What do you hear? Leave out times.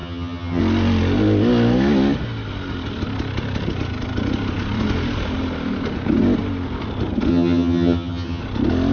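Dirt bike engine revving up and dropping back over and over as the rider accelerates and eases off through an off-road race section, with occasional knocks and rattles from the bike over rough ground.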